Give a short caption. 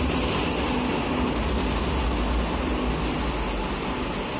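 Madrid Metro series 2000A train running into the station and braking to a stop.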